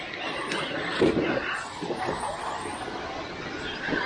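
Cross RC KR4 scale crawler working over loose rocks: faint clattering noise, with one sharp knock a little over a second in.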